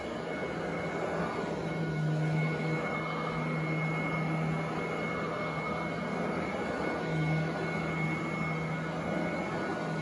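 Royal commercial upright vacuum running steadily as it is pushed over carpet, a constant motor hum with a high whine.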